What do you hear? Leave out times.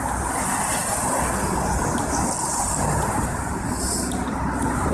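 Road traffic noise: a steady vehicle rumble with the hiss of cars going by.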